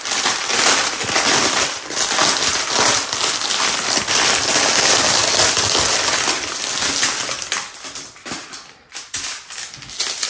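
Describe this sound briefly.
Plastic packaging crinkling as a wrapped bundle of diamond-painting drill bags is opened and the strings of small plastic bags are handled and laid out. The crinkling comes in irregular bursts.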